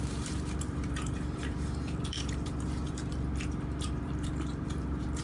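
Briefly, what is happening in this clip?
Eating rice and curry by hand from steel plates: soft wet squishing of rice being mixed.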